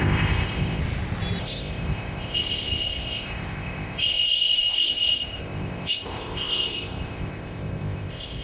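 Street traffic rumbling, with vehicle horns honking several times; the longest and loudest honk comes about four to five seconds in.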